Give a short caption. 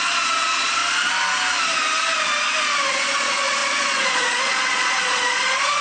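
Corded circular saw starting up and cutting lengthways through particle-board subfloor. Its high motor whine sags and recovers in pitch as the blade is loaded in the board.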